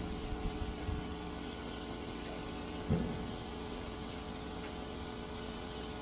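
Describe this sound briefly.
Makeup airbrush spraying with a steady high hiss over the hum of its small electric compressor motor.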